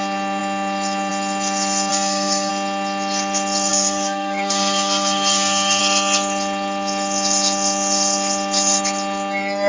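Gravity-feed airbrush spraying thinned yellow acrylic paint in several short bursts of hissing air, over a steady hum underneath; the spraying stops near the end.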